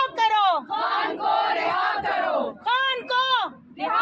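A group of women shouting protest slogans together in loud, high-pitched chanted phrases, with a brief pause just before the end.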